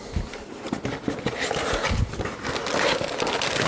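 Packaging being handled: the crinkle of a hard drive's anti-static bag and the scrape of cardboard as the drive is pulled from its box, with small clicks and one sharper tick about a second in.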